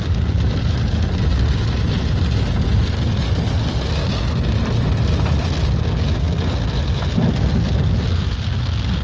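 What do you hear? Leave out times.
Heavy rain beating on a car's roof and windshield, heard from inside the cabin, over the steady low rumble of the car driving on a wet dirt road.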